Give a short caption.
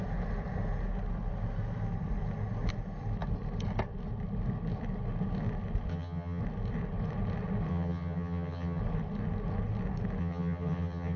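Wind rushing over a bicycle-mounted action camera's microphone at racing speed, a steady low rumble mixed with road-bike tyre noise on asphalt.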